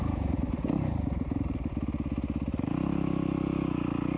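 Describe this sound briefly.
Yamaha YZ250F dirt bike's four-stroke single-cylinder engine running under load as it is ridden, its pitch rising and falling with the throttle.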